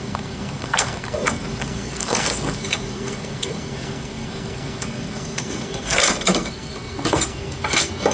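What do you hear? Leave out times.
Scattered clanks and knocks of tools on metal.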